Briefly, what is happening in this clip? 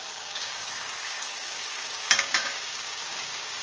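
Chicken pieces with onions and green chillies sizzling steadily in a nonstick pan.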